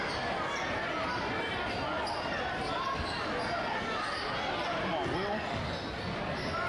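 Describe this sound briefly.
Basketball game in a large gym: a ball bouncing on the hardwood court under the constant chatter and calls of a crowd of spectators, echoing in the hall.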